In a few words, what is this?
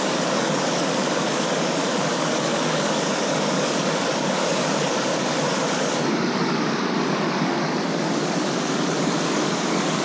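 river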